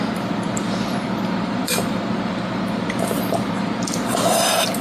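Metal spoon clinking and scraping against a stainless steel bowl as a toddler scoops up soup and rice: one sharp clink about two seconds in, a few light taps, and a short scrape near the end.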